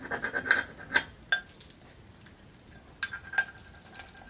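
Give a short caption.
A ceramic mug handled and turned while an adhesive stencil mask is pressed and rubbed onto it: irregular rubbing and light taps and clinks of the mug.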